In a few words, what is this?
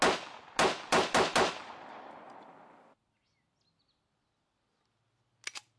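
pistol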